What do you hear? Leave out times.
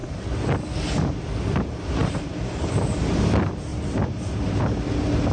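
Cargo truck's engine running hard at speed, heard from inside the cab along with wind and road noise. The engine note shifts in pitch several times, and short knocks and rattles come through often.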